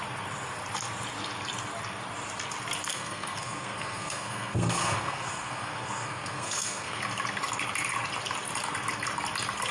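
Ground soaked-wheat slurry draining through a steel mesh strainer into a large steel pot, the liquid trickling and splashing as the pulp is pressed by hand to squeeze out the wheat milk. One sudden knock about halfway through.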